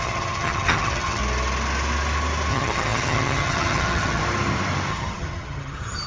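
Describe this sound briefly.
Bucher side-loading garbage truck: the hydraulic lift arm whines steadily as it finishes emptying a wheelie bin and sets it back down.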